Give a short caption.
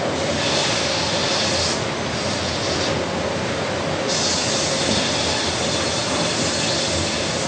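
McDonough band sawmill headrig sawing a log as the carriage runs along its track: steady loud machinery noise with a constant tone, and a high hiss swelling over it in stretches.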